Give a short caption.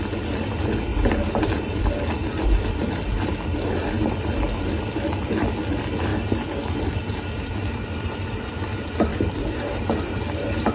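Agar-agar and water boiling in a small saucepan, bubbling steadily while a wooden spoon stirs it without pause, with scattered small clicks of the spoon against the pan. The solution is being kept at the boil until it thickens enough to run off the spoon in a thread.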